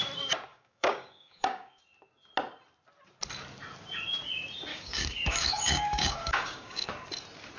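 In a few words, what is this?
knife chopping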